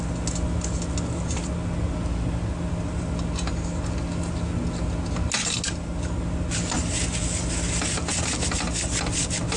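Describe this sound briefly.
Small metal clicks and knocks from a screwdriver and aluminium heat sinks being handled on an amplifier chassis.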